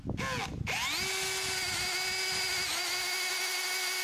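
Aneerpower BL-5120 cordless brushless hammer drill with a 9 mm bit drilling through a metal plate held in a vise. After a couple of short blips, the motor whines up about a second in and runs at a steady pitch, dipping briefly once under load.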